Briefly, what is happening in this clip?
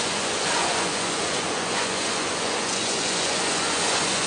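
Fire engine's pump running while hose streams spray water: a steady rushing noise with a low engine drone underneath.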